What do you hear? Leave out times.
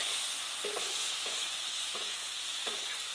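Beef and lamb fat sizzling as they fry in a wide black metal pan, stirred with a metal slotted skimmer that scrapes and clinks against the pan.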